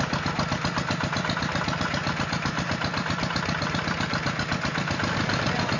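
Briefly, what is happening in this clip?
Single-cylinder diesel engine of a two-wheel walking tractor running steadily with a rapid, even chug, gradually getting a little louder.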